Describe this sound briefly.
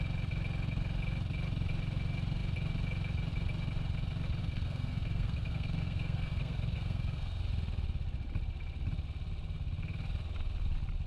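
A 1967 BSA B40 WD's single-cylinder four-stroke engine under way.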